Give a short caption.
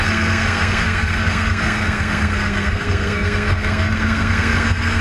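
Honda CBR600RR inline-four engine running at highway speed under loud, steady wind rush on the microphone.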